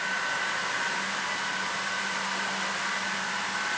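Steady hum and hiss of tank-wash bay machinery (pumps and blowers), with a constant high whine over it.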